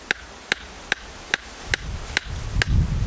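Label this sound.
mallet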